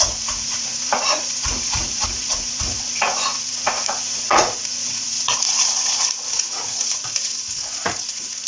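Kitchen knife chopping parsley on a plastic cutting board: irregular knocks, one or two a second, the loudest about four seconds in, thinning out over the last few seconds. Under them, the steady sizzle of a leek, onion and garlic sofrito frying in olive oil in a pan.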